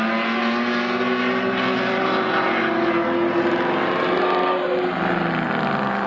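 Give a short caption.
Several modified dirt-track race cars' engines running hard together, each rising and falling in pitch again and again as the drivers rev, lift and change gear through the corners and straights, with the engines overlapping throughout.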